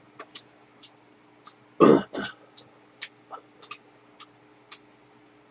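A person gives a short throat-clearing cough in two quick parts about two seconds in, amid scattered quieter light clicks.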